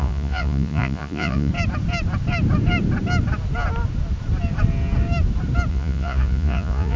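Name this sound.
goose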